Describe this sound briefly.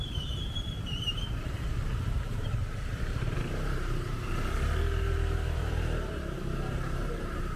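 Road traffic: cars and motorcycles passing on a rain-wet street.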